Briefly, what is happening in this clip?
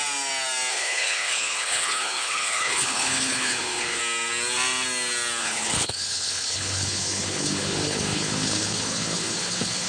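Electric angle grinder grinding the steel of a forged knife blade. Its motor whine wavers and sags as the disc bites and recovers as it eases off.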